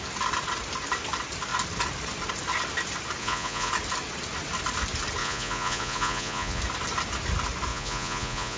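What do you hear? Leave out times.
Steady rain falling, a continuous wash of water noise with many fine ticks of individual drops.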